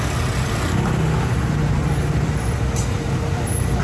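Motor scooters running along a busy street: a steady low engine and traffic rumble, with one engine humming close by for a second or so about half a second in.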